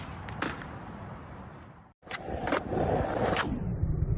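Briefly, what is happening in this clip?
Skateboards rolling on concrete, with sharp clacks of boards popping and landing tricks, in several short clips cut one after another.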